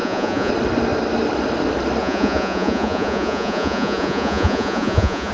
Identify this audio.
Sound effects > Vehicles
Tram passing by at a steady speed in an urban environment. Recorded from an elevated position near the tram tracks, using the default device microphone of a Samsung Galaxy S20+. TRAM: ForCity Smart Artic X34
tram, transport, urban